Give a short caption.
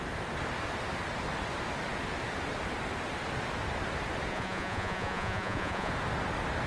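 Steady rushing airflow over the microphone of a tail-mounted camera on an electric RC airplane in flight. It is an even noise with no distinct motor whine or propeller tone.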